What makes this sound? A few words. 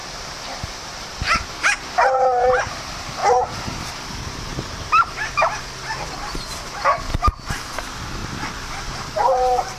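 dog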